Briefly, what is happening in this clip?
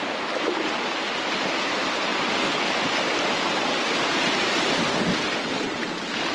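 Fast-flowing river water rushing and splashing steadily around a small inflatable packraft.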